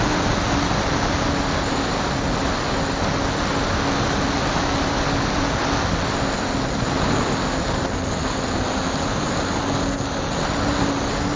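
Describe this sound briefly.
Model airplane's motor and propeller droning steadily in flight, heard from on board with wind rushing over the microphone.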